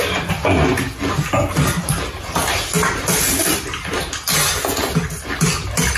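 People eating noodles at the table: an irregular run of short slurps, smacks and chewing noises, several a second.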